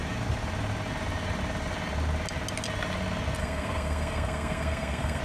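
A few small metallic clicks in quick succession about two and a half seconds in, as a screwdriver works the spade wire connectors off a carpet extractor's solenoid pump terminals. Under them runs a steady low background hum with a faint steady tone.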